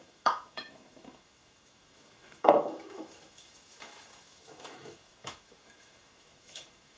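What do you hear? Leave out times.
Metal utensils clinking and knocking against a glass mixing bowl as flour is measured in and stirred with a whisk, with scattered short clinks and a few louder knocks.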